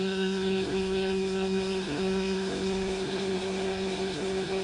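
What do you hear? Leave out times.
Prusa i3 3D printer printing.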